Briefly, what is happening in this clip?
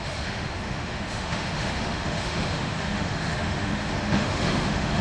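Diesel locomotive approaching along the track.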